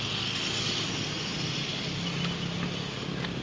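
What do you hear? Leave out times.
Road traffic: vehicle engines running close by with road noise.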